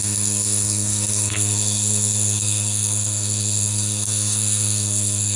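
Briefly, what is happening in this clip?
Lilliput miniature live-steam engine, a tiny brass oscillating-cylinder engine, running fast and steady: an even hum with a hiss of steam over it.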